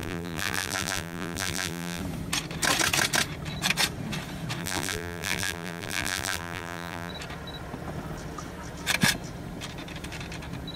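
Camera shutters firing in rapid bursts, several short series of sharp clicks. Beneath them, a few faint, soft drawn-out calls from lion cubs.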